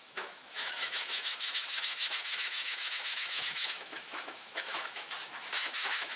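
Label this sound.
sandpaper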